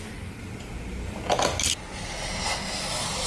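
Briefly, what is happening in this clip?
Leather hand work: a knife cutting and scraping a thin leather strip, and a cloth rubbing over a leather strap, with scattered sharp taps and clicks and abrupt changes from one stretch to the next.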